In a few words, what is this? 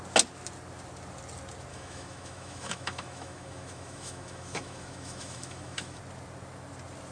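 electrical connector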